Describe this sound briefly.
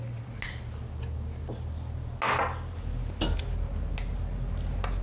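Metal spoon and knife scraping thick molasses from a glass bowl and tapping against a stainless-steel mixing bowl.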